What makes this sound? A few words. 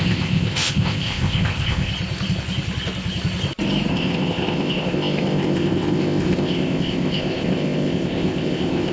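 engine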